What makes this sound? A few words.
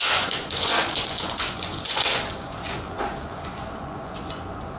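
card pack wrapper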